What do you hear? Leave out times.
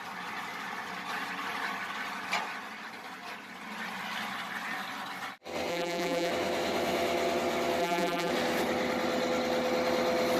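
Electric motor of a concrete block-making press running with a steady hum while another block is moulded.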